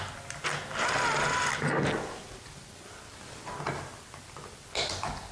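Clicks and knocks of hands working on a slide-out motor's wiring and plastic connector, with a brief whirr about a second in, then another cluster of clicks near the end as the power connector is pulled apart.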